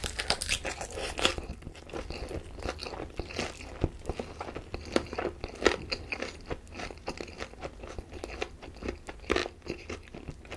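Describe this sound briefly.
Close-miked biting, crunching and chewing of Korean sweet-spicy sauced fried chicken drumsticks, the crisp glazed coating crackling with each bite.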